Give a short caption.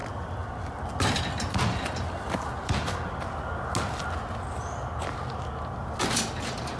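A basketball bouncing on an asphalt driveway and being caught: several sharp slaps at irregular spacing.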